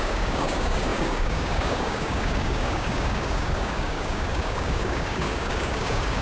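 Small waves washing over rocks at the water's edge: a steady rushing noise with a low rumble.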